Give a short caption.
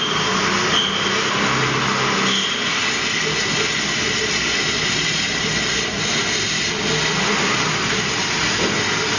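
Laser cutting machine at work cutting a 3 mm sponge sheet: a steady hiss with a lower hum beneath.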